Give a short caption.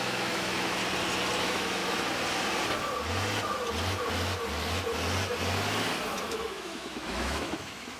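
Tatra 8x8 trial truck's turbo-diesel engine revving hard under load as it crawls through mud and sand, the revs rising and falling over and over.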